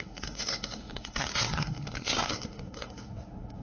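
Foil wrapper of a trading-card pack being torn open and crinkled by hand, a run of crackling rips with the loudest two about one and a half and two and a half seconds in.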